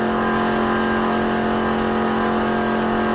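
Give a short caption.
Stock car's V8 engine running at racing speed, heard from inside the cockpit: a loud, steady drone that holds one pitch throughout.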